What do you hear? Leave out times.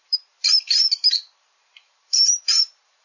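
Mouse squeaking: short runs of quick, high-pitched squeaks.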